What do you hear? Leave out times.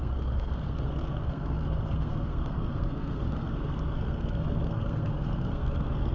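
Steady low road rumble heard inside a car driving a wet highway: tyres on rain-soaked pavement and the engine's hum, with a light hiss of rain.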